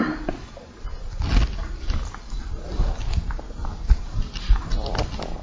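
Irregular low rumbling and rustling noises, with a short soft voice-like sound just after the start.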